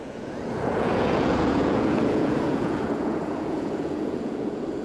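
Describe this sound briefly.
A car passing by on a snow-covered road.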